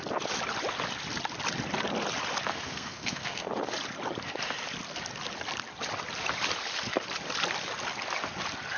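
Choppy water splashing and lapping against an inflatable rubber rowboat as it is rowed along, with wind gusting across the microphone.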